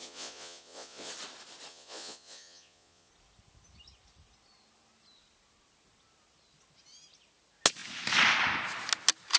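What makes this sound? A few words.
rifle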